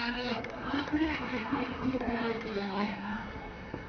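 A man talking steadily, with voices faintly in the background.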